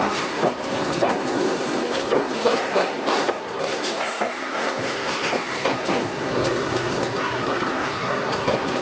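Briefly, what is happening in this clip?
Glazed-tile roll forming machine running, with colour-coated steel sheet being pressed through its forming rollers. A steady low hum under dense, irregular knocks and clatter.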